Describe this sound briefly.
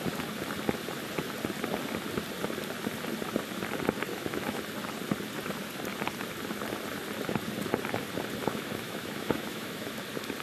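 Pouring monsoon rain, a steady, dense patter of many drops with sharper single drops ticking through it.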